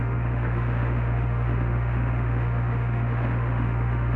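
Steady static hiss with a strong low mains hum on the Apollo 11 air-to-ground radio and telephone link, an open channel between transmissions. A faint steady tone sits above the hiss.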